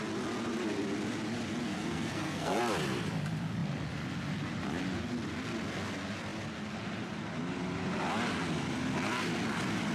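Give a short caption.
Several motocross dirt bikes racing, engines revving up and down as they pass close by one after another, over the steady sound of more bikes running around the track.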